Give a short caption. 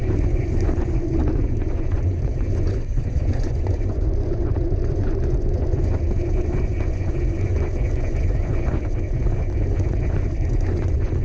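Mountain bike being ridden, heard from a camera on the bike or rider: steady wind rumble on the microphone and tyre noise, with frequent short rattles and knocks from the bike over rough ground.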